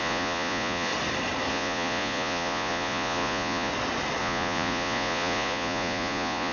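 Steady rumble and hum of a large crude oil tanker under way, with a faint high whine over it.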